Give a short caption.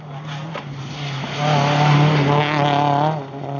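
Rally car engine on a gravel stage, growing louder as the car approaches and passes close at speed, with the revs wavering at its loudest.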